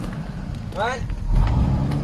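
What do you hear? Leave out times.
Twin-turbo car engine running at idle, with white smoke coming from the exhaust: a steady low rumble with a few brief swells in level.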